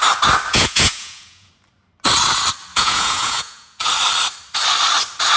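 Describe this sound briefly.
Hand cleaning of an aluminium cylinder head's gasket surface.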